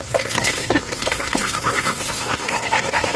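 A dog lapping water from a small bowl: a quick, irregular run of wet laps. A man's voice comes in briefly near the end.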